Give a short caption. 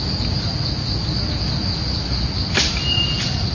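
Forest insects: a steady high-pitched drone of crickets or cicadas.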